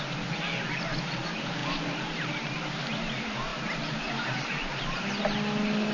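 Many short, high bird chirps and whistles overlapping over a steady background hiss. A low steady hum joins about five seconds in.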